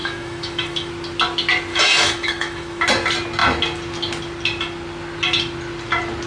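Perforated steel skimmer scraping and clinking against a stainless steel kadai while scooping fried boondi out of the oil, in a series of irregular short scrapes, the loudest about one and a half seconds in.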